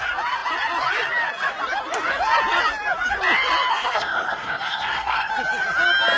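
Several people laughing and giggling in high-pitched, overlapping voices.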